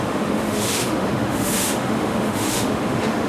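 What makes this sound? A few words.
room tone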